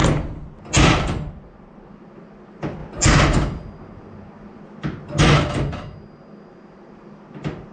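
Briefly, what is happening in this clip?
Center punch striking an aluminium spar cap strip, marking the hole positions for pre-drilling.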